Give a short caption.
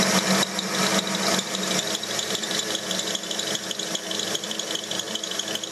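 Drill press motor running with a steady hum and rattle, cutting in abruptly, as its spinning twist bit is lowered onto a model tooth and begins to bore into it.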